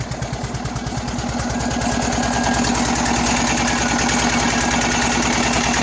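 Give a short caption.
Single-cylinder Peter diesel engine driving an irrigation water pump, running steadily with a fast even train of sharp exhaust beats. It is running with its injector nozzle freshly loosened after being set too tight, which had made it smoke heavily.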